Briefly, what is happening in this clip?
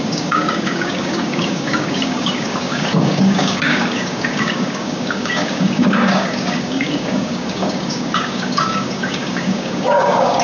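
Scattered soft thumps and knocks as two F2 Savannah cats jump, land and grapple on a carpeted cat tree and tile floor, over quiet room tone.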